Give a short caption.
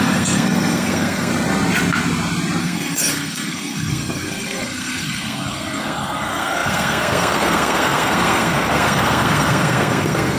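Metal hand tools clinking against a Honda Vario's front disc-brake caliper as it is worked on: a few sharp separate clinks.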